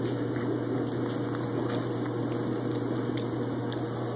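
Siamese cat eating wet cat food from a plate, chewing and licking with small scattered wet clicks, over a steady low hum.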